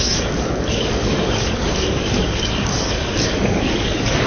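A 4000-size spinning reel cranked steadily, its gears whirring and faintly ticking, as a hooked fish is reeled in after the strike. Steady outdoor noise sits under it.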